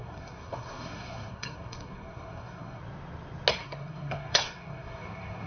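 A small rolling pin and fingers working naan dough on a ceramic dinner plate: soft rubbing and light taps, then two sharp clinks of the pin against the plate about a second apart past the middle. A steady low hum runs underneath.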